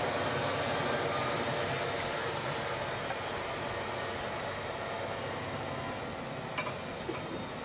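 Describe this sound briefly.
Fendt 718 Vario tractor pulling an eight-furrow Ovlac plough, with a Kuhn cultivator on the front.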